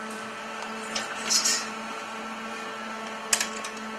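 Steady electrical hum from racks of studio equipment, with a brief hiss about one and a half seconds in and a faint click near the end.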